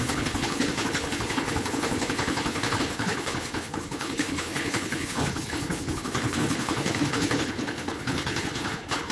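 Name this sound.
ice cream spatulas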